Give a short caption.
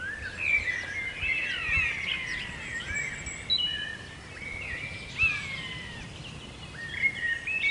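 Woodland birdsong: several birds singing and calling in short whistled phrases and chirps, over a faint low rumble.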